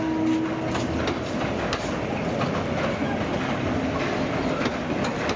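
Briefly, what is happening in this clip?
Passenger train coaches rolling slowly past, their steel wheels clicking irregularly over rail joints over a steady rumble.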